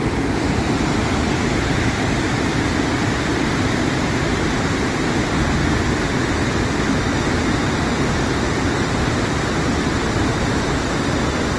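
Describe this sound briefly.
Water pouring over a large river waterfall and its rapids, a steady, unbroken rush.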